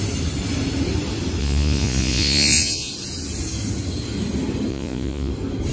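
Double-stack intermodal freight train's well cars rolling past: a steady rumble of steel wheels on the rails, swelling briefly about two and a half seconds in.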